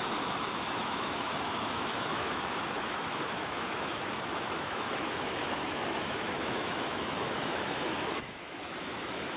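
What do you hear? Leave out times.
Woodland brook pouring over rock ledges and small cascades.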